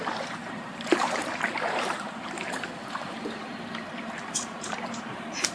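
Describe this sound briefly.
Shallow seawater lapping and sloshing around people wading beside a flyboard, with a few small splashes, over a faint steady low hum.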